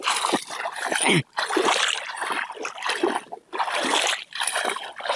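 Water splashing as a man wades and kicks through shallow pond water, in irregular bursts, with one sharper, louder splash about a second in.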